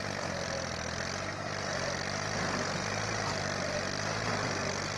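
IMT 540 tractor's diesel engine running hard and steady under load as the stuck tractor strains to drag its loaded trolley out of deep mud.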